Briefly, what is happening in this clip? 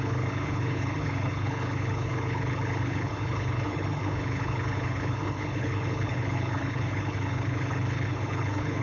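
Indesit slim washing machine in its spin cycle, the drum spinning at a steady high speed: a steady low hum with a higher whine on top, unchanging in pitch.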